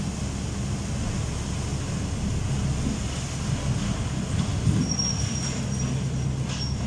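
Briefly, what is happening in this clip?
Heavy diesel engines of a dump truck and excavator running at a fill site.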